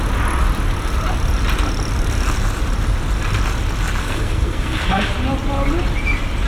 Berlin: Vermessungspunkt Maybachufer / Bürknerstraße - Klangvermessung Kreuzkölln ::: 15.06.2012 ::: 02:32